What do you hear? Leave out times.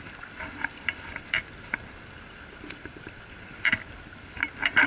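Wading in a shallow, stony stream: water sloshing around the legs, with many irregular sharp knocks and clicks of footsteps on the stones.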